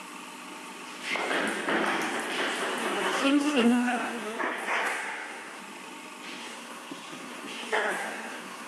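Table tennis ball being struck with rubber-faced bats and bouncing on the table during a rally.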